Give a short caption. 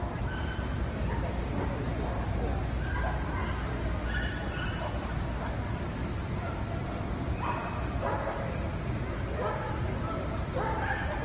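Dogs barking and yipping in short bursts.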